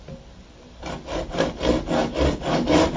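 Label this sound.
handsaw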